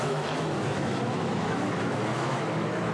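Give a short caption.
Dirt semi-late model race cars' V8 engines running hard in a heat race, loud and continuous, the pitch rising and falling as the cars power through the turns and pass by.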